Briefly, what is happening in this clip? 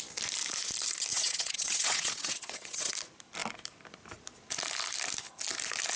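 Foil-lined plastic wrapper of a Topps baseball card pack crinkling and tearing as it is ripped open by hand.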